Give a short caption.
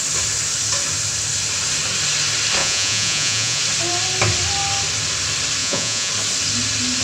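Food frying in oil in a wok over a gas flame, a steady sizzle.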